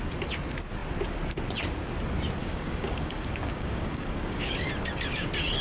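Flock of small songbirds (dark-eyed juncos and sparrows) feeding, giving a few short high chip notes and scattered ticks, with a brief burst of twittering near the end.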